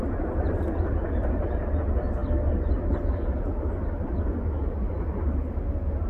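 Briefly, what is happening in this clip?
Steady rumble of a freight train rolling away into the distance, with wind buffeting the microphone.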